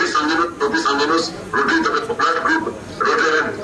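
A man's voice speaking into a microphone over a public-address system, in short phrases broken by brief pauses.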